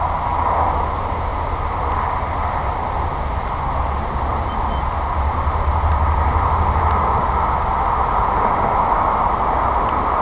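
Steady outdoor background noise: a low rumble under an even hiss, with no distinct event standing out.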